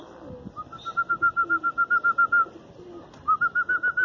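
A bird calling loudly in two bouts of rapid, evenly repeated high notes, about eight a second, each bout lasting about two seconds and opening with a short upward slide.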